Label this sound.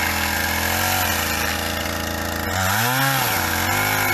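chainsaw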